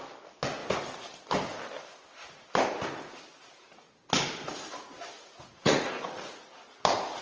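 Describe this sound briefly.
Kicks and punches landing on a humanoid training dummy.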